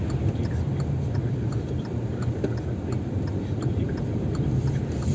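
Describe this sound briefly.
Steady low car cabin rumble of engine and tyres while driving.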